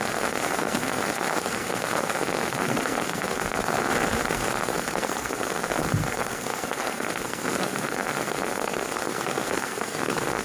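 Heavy rain falling steadily, with a dense patter of drops on roofs and leaves.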